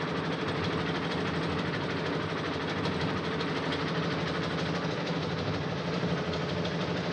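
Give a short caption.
Engine of a concrete mixer-cum-lift machine running steadily under load, driving the mixing drum and hoist.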